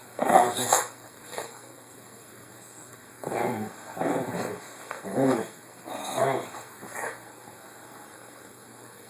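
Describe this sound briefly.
Small fluffy dog growling in play while it tussles with a plush toy, in short irregular bursts with a few quiet gaps.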